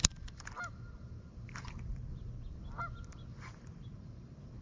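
A goose honking over and over, short calls about once a second. A single sharp click just after the start is the loudest sound.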